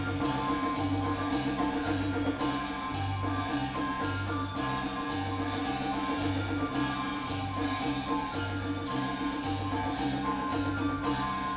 In the MRT exit, Traditional Taiwanese opera ceremony is being held, Binaural recordings, Zoom H6+ Soundman OKM II